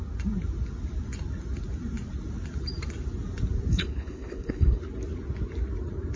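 Baby macaque sucking milk from a plastic feeding bottle: a scatter of small, irregular wet clicks and smacks over a steady low rumble.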